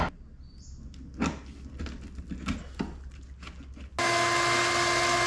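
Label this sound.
hammer and chisel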